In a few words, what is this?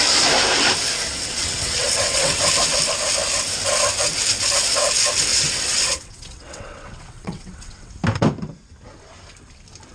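hose spray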